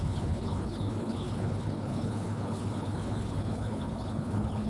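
Small birds chirping in short, repeated calls, over a low, steady hum.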